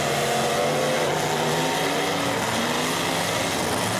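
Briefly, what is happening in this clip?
Several demolition derby cars' engines revving up and falling back over and over as the cars ram and manoeuvre, their pitches rising and falling across one another.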